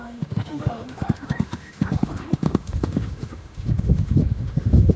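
Horse's hoofbeats thudding on sand arena footing as it canters past, growing louder about two-thirds of the way in.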